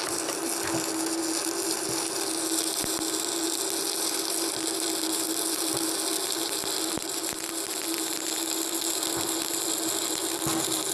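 Stick (arc) welding: an electrode burning on thick steel plate from a Boss ARC210E inverter welder set at about 150 amps, giving a steady frying crackle with a steady hum under it. A few sharp pops stand out, twice around three seconds in and twice around seven seconds.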